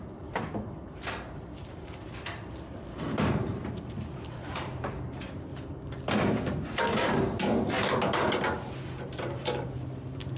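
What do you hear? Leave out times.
Steel top and lid of a 1974 Whirlpool belt-drive washer being handled and shut.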